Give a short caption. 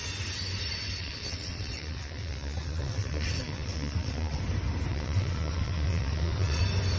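Norfolk Southern manifest freight train's cars rolling past: a continuous rumble of wheels on rail.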